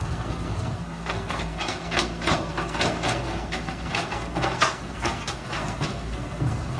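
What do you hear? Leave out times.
Sumitomo hydraulic excavator's diesel engine running steadily while its bucket digs into laterite soil, with many short clanks, knocks and scrapes of the bucket teeth on stony earth.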